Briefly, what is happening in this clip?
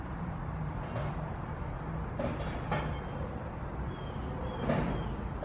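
Outdoor ambience: a steady low rumble typical of distant traffic.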